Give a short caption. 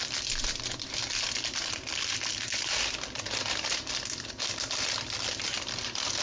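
Thin clear plastic wrapping crinkling and rustling in the hands as a capsule-toy figure is worked out of its sealed bag.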